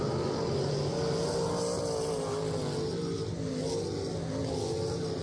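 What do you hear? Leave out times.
Open-wheel midget race car engines running hard around a dirt oval, their pitch rising and falling as the cars go through the turns and down the straights.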